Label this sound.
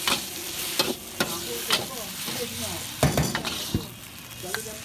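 wok stir-frying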